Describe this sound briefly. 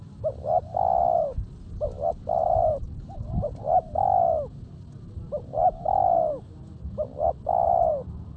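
Spotted dove cooing over and over in short repeated phrases, each coo a rising-and-falling note. It is the tekukur call used as a lure to draw other doves and to get quiet caged birds calling.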